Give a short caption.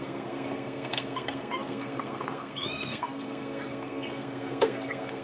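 Small clicks of a craft knife worked against white edge-banding tape on an MDF cabinet edge.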